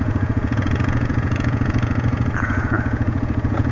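Yamaha ATV engine running steadily as the quad crawls along a muddy trail, with a couple of light knocks of the machine jolting over the ground around the middle.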